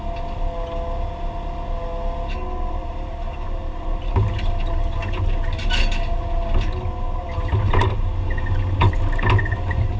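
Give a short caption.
Mini excavator heard from inside its cab: the engine's steady low drone with the whine of the hydraulics working the boom and grab, and scattered knocks and rattles throughout.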